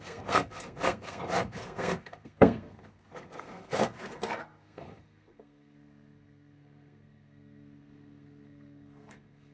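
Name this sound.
handsaw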